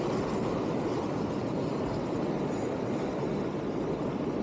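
Steady rushing of wind and surf, with waves washing against the jetty's rocks.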